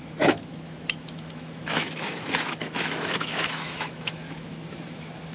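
Aluminium foil crinkling and crackling for a couple of seconds as metal tongs dig into a foil-wrapped packet of grilled vegetables in a foil pan. A sharp utensil knock comes about half a second in, before the crinkling starts.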